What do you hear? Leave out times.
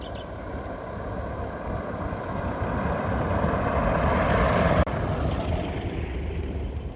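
A four-wheel-drive ute driving along a concrete causeway toward the listener.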